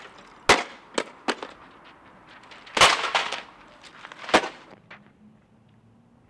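Hard objects thrown from an upper window crashing onto asphalt: about five sharp impacts with clattering, the loudest about two and a half seconds in, then it goes quiet.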